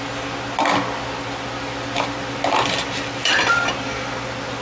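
Dishes and utensils clinking and knocking: about four short sharp knocks, the loudest about a second in.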